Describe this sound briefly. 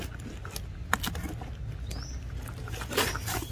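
A knife slitting packing tape along a cardboard box's seam, and the cardboard flaps scraping and rustling as hands pull them apart.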